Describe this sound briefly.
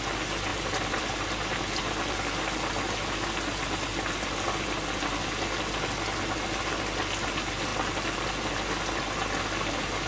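Broth for a beef nishime boiling in a skillet over high heat, a steady bubbling crackle.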